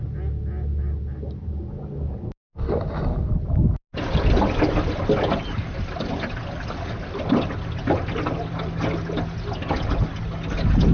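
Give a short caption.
Lake water lapping and splashing against the hull of an aluminum jon boat under way, over a steady low motor hum.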